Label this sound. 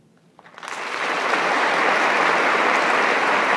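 audience applause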